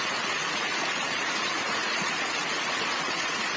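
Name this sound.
waterfall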